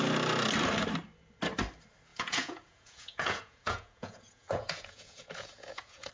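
Food processor motor running at speed with ground nuts churning in the bowl for about a second and a half, then stopping. A string of sharp, irregular knocks and scrapes follows as a spatula scrapes the ground nuts down the sides of the plastic bowl.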